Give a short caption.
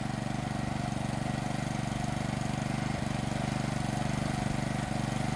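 Small gasoline engine, like a lawn-mower engine, running steadily as it drives a gold-prospecting centrifuge that is processing dirt and water.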